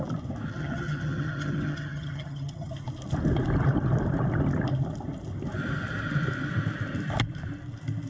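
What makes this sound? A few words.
water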